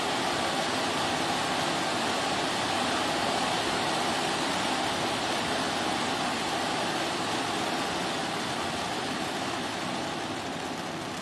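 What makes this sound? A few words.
firework fountain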